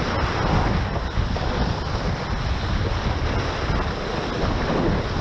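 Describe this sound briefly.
Wind buffeting the microphone over water rushing and spraying past the hulls of a Tornado catamaran sailing fast downwind at about 22 mph, a steady rushing noise with a deep rumble.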